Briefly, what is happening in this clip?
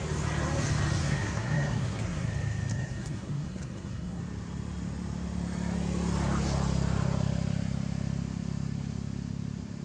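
Road traffic.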